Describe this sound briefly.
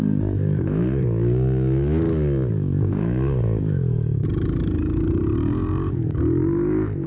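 110cc four-stroke pit bike engine revving hard and backing off again and again.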